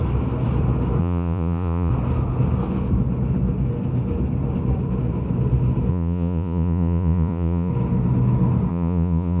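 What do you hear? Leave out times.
Kawasaki-Nippon Sharyo C751B metro train heard from inside the carriage, running along the track with the thunderous pounding of flat-spotted wheels over a steady low rumble.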